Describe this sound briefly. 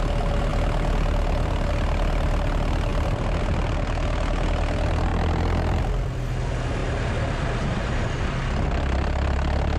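New Holland T5050's four-cylinder diesel engine running steadily as the tractor drives along, heard close to its exhaust stack.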